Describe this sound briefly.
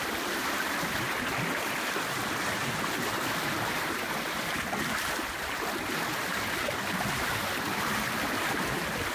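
Sea surf washing onto a beach.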